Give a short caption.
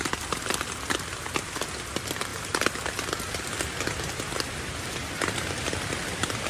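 Rain falling on a tent's fabric, heard from inside the tent: a dense, steady patter of drops.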